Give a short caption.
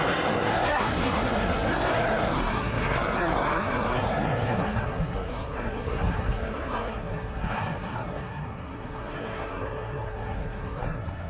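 Delta Air Lines Airbus A330-300 twin-engine jet at takeoff power as it lifts off and climbs out.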